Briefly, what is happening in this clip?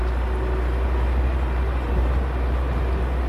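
Belarus 820 tractor's four-cylinder diesel engine running steadily under load while pulling a plough through soil.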